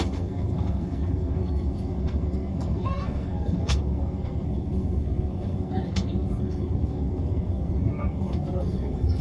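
Steady low rumble of a moving passenger train heard from inside the carriage, with a few sharp clicks.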